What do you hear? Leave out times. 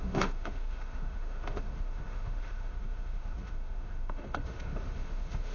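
Steady wind rumble on the microphone aboard a small skiff, with a few sharp clinks and knocks as a grapnel anchor's rope and chain are hauled aboard.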